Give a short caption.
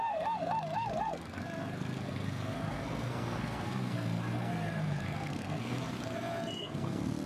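People talking, most likely in Dagbani, over steady background noise.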